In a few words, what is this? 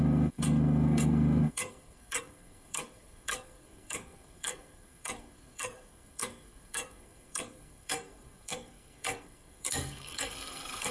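ticking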